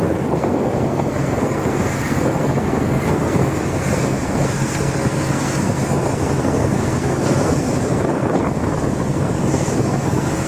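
A small passenger boat's engine running steadily at speed, a constant hum under water rushing past the hull and wind buffeting the microphone.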